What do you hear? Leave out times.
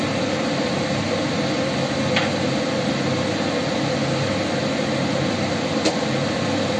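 Steady hiss and hum of a stir-fry cooking in a wok on the stove.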